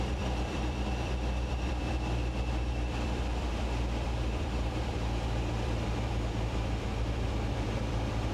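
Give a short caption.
Robin HR200 light aircraft's piston engine and propeller droning steadily, heard inside the cabin.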